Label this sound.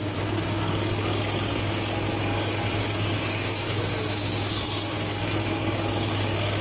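belt grinder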